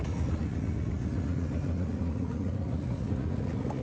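1976 Chrysler New Yorker's 400 V8 running at a steady fast idle on choke, minutes after a cold start.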